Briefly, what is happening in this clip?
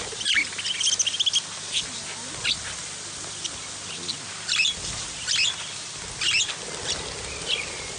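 A flock of budgerigars chirping in short, scattered, high calls as they feed together on the ground.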